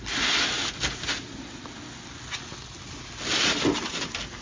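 Two short bursts of hissing rustle, with a few light clicks, as hands grab and squeeze a rubber balloon stretched over a bottle's neck.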